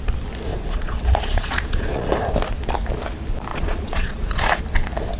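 Close-miked chewing of a mouthful of fried chicken lollipop: irregular crunches and clicks, with a louder crunch about four and a half seconds in.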